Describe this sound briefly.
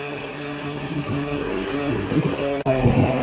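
Small single-engine propeller plane's piston engine and propeller at takeoff power: a steady droning hum of several pitches.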